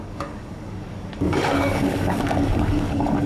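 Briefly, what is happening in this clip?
Metal spoon stirring soup in an aluminium pressure cooker, clinking and scraping against the pot's sides.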